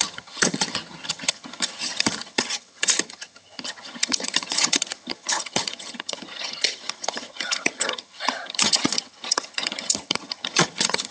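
Fingers picking and tearing at a cardboard toy box and its plastic window, with irregular crinkling, scraping and sharp clicks.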